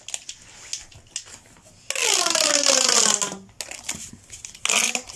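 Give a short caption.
Silicone pop-it fidget toy.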